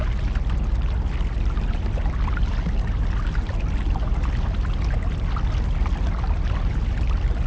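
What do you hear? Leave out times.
Water splashing and dripping from the blades of a double-bladed kayak paddle, stroke after stroke, over a low steady rumble.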